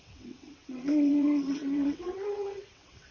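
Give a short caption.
A person humming.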